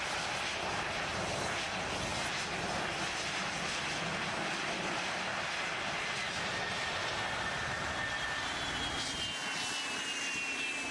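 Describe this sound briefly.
Turbofan engines of a twin-engine business jet rolling on the runway at high power.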